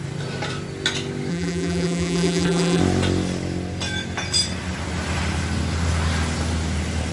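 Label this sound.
metal tools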